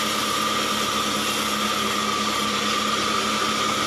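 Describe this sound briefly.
Bandsaw mill running steadily with a constant hum and a high whine, as acacia logs are fed through the blade and slabbed.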